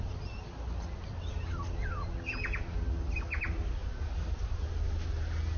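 Wind rumbling on the microphone, with a bird calling in the middle: a couple of quick falling notes, then two short bursts of harsh squawks about a second apart.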